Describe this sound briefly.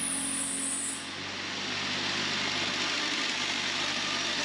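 Ford Ranger's 2.3-litre Mazda-built inline-four engine idling steadily.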